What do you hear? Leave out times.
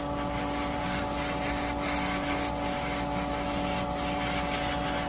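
Sanding: quick, irregular rubbing strokes over a steady motor hum.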